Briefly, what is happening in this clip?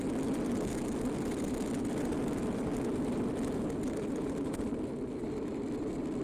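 Wheels of a Bobby-Car rolling fast down an asphalt road.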